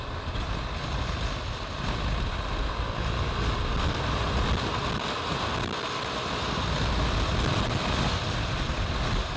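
Wind buffeting the microphone of a moving Yamaha NMAX scooter, a steady, heavy rush over the scooter's engine and road noise.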